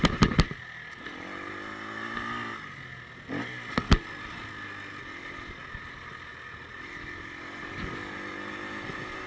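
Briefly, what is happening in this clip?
Husqvarna FE250 single-cylinder four-stroke enduro engine revving up and down while riding.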